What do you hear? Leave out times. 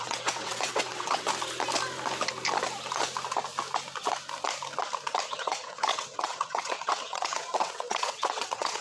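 Hooves of several ridden horses clip-clopping on a paved road, a quick, uneven patter of many overlapping hoofbeats, heard from the back of one of the horses.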